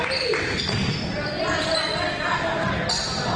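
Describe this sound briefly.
Basketball game in a gymnasium: a ball bouncing on the hardwood court under steady, indistinct shouting from players and spectators, with the echo of a large hall.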